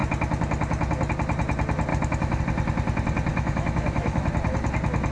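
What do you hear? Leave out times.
Fishing boat's diesel engine running with a fast, even chugging beat.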